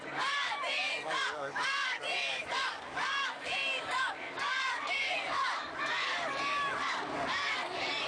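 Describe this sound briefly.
A large crowd of women and children shouting and screaming in high voices, many calls overlapping without a break.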